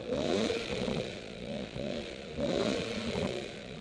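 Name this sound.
car exhaust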